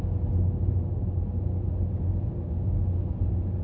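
Steady engine and tyre rumble heard from inside a vehicle's cab as it drives along at road speed, with a faint steady whine above it.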